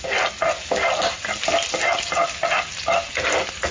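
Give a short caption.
Chopped garlic frying in a little hot oil in a pan, sizzling, while a utensil stirs it, making frequent short scrapes and knocks against the pan.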